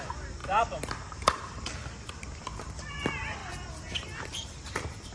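Pickleball paddles striking a plastic pickleball in a rally: a series of sharp pops at irregular intervals, the loudest about a second in, with short vocal calls from the players in between.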